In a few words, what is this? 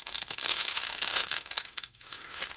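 card pack wrapper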